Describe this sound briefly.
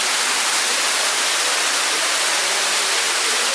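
Madakaripura waterfall: water falling from high cliffs makes a steady, even rush that does not change in level.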